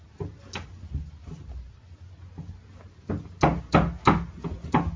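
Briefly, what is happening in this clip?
Sharp knocks and taps from a cat and a fluffy white puppy scuffling on a cloth-covered window sill.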